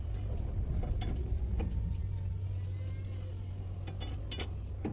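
Scattered metal clicks and taps as parts are handled and fitted on a truck suspension bell crank, with a cluster of them about four to five seconds in, over a steady low rumble.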